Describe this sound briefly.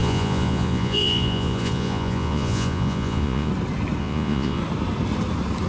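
Road traffic noise, with vehicle engines running steadily.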